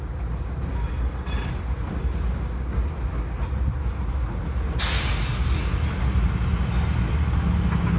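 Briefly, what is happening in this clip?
Freight train rolling past, a steady rumble of cars on the rails with some wheel clatter.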